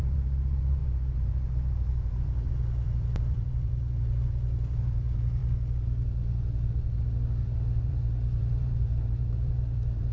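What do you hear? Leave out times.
Cabin drone of a Cape Air Cessna's twin piston engines running steadily, heard from the cockpit as a loud low rumble.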